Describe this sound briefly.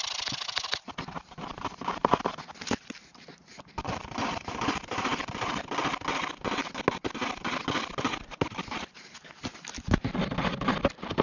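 Victorinox Swiss Tool multitool's folding saw blade cutting through a thick dead branch by hand, a rasp at each back-and-forth stroke.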